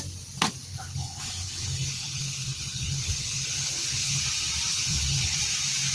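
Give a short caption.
Sliced bitter melon (ampalaya) sizzling steadily in hot oil in a frying pan.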